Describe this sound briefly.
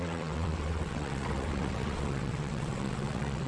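Outboard motor of a small river boat running steadily under way, over a rush of water and wind.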